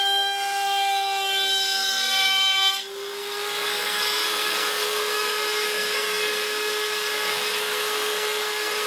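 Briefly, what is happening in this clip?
Router motor in a router table running with a steady high whine.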